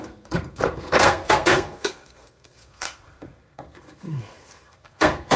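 Hammer and pry bar knocking against the sheet-metal housing of an old bathroom exhaust fan as its mounting nails are worked loose: a string of sharp metallic knocks for about two seconds, another a second later, a pause, then quick evenly spaced blows about three a second near the end.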